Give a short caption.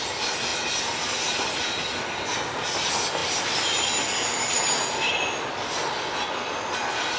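Railroad cars rolling through a curve, their steel wheels squealing against the rails over a steady running noise, with short high squeals coming and going.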